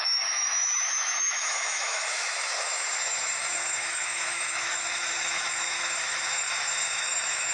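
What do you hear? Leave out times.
Simulated gas-turbine sound from the sound-equipped HO model RTG turbotrains.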